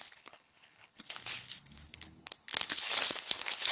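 Small plastic zip bags of diamond-painting resin drills crinkling as they are handled, with a few light clicks at first and the crinkling getting louder and busier over the last second and a half.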